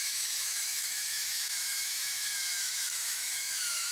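Battery-powered electric pepper mill grinding peppercorns: a steady small-motor whine over a grinding hiss, its pitch wavering slightly.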